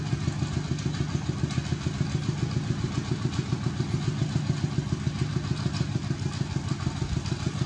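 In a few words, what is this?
engine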